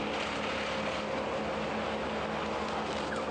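An engine running steadily at a constant speed, its pitch unchanging.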